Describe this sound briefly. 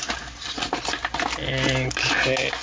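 Stiff clear plastic clamshell packaging being pried and pulled apart by hand, crackling and crinkling with many sharp irregular clicks and snaps.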